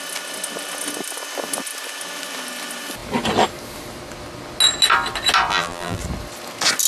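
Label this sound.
socket wrench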